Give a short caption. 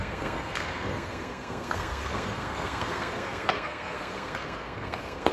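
Ice hockey play in an indoor rink.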